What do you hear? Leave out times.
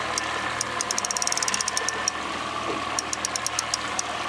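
Boat's outboard motor running steadily at low speed, with runs of rapid high ticks from a fishing reel several times as line is cranked in on a hooked fish.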